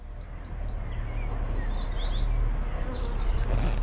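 Woodland birdsong: a run of about four quick, high, falling chirps in the first second, and more chirps near the end, over a low rumble on the microphone and a thin, steady high tone.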